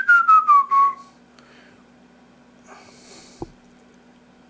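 Person whistling: a quick run of short notes that glide downward in pitch over about a second. Then a faint hiss and a single click a little past the middle.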